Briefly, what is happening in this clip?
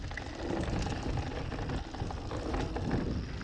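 Mountain bike riding over a dirt trail: wind buffeting the microphone and a low tyre rumble, with frequent knocks and rattles from the bike.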